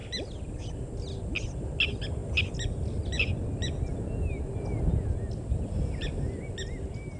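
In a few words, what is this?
bird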